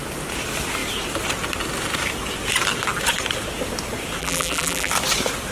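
Dragon fruits being handled and set down on a wooden table: soft rustles and a few light knocks, the sharpest a little after two and a half seconds in.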